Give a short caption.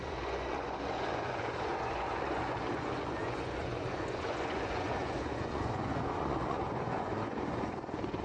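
Mi-24 attack helicopter flying a low display pass.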